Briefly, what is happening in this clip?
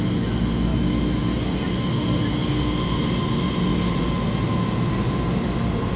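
Taiwan Railway EMU3000 electric multiple unit departing and running past along the platform: a steady rumble of wheels on rail with the hum and whine of its traction motors.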